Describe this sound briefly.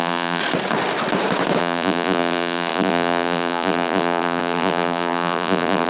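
Aerial fireworks display of single and multishot effects: many sharp bangs and pops, often in quick clusters, one after another with hardly a pause.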